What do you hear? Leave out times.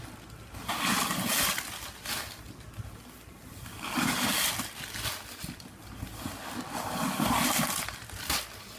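Tissue paper rustling and crinkling in about four bursts as wads of stuffing are pulled out of a handbag.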